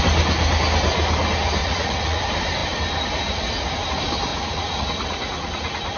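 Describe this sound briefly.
JR Freight container train's wagons rolling past on the rails.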